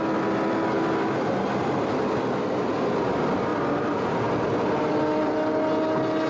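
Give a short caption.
Audi R8 engine heard from inside the cabin, accelerating hard at highway speed. Its pitch climbs, drops at each upshift and climbs again, several times over, with road and wind noise underneath.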